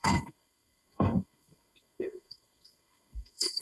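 A person drinking: four short, soft swallowing and mouth-click sounds about a second apart.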